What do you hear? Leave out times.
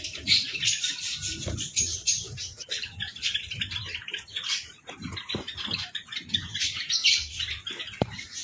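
Java sparrows chirping continuously in a busy chatter. Close rustling and knocks come from nesting straw and cardboard being handled.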